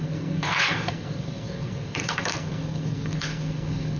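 Felt-tip markers handled on paper: a short scratchy rasp about a second in, then a quick run of light clicks and one sharp click near the end, like marker caps coming off and snapping on. A steady low hum runs underneath.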